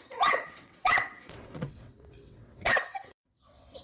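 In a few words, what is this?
dog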